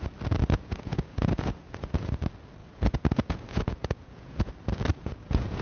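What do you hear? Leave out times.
Wind buffeting the microphone: a loud, ragged rumble and crackle that gusts unevenly, with a few brief dips.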